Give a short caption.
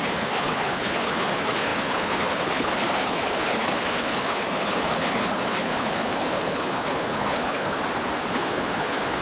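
The Taurach, a snowy mountain stream, rushing over its rocky bed.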